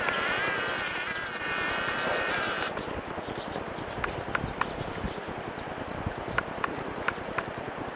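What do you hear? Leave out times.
Steady high-pitched chirring of insects such as crickets.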